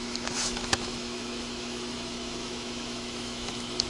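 Steady mechanical hum from running shop equipment, with a few sharp clicks in the first second and one more near the end.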